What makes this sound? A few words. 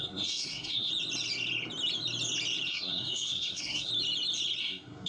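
budgie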